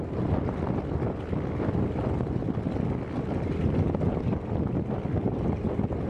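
Antonov An-2's nine-cylinder radial engine (ASh-62IR) running steadily with its propeller turning, wind buffeting the microphone.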